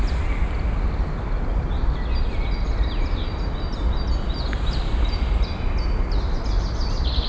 Hohenkammer, Germany - Trees and birds
In the woods, birds, Traffic Sound
11 May, ~16:00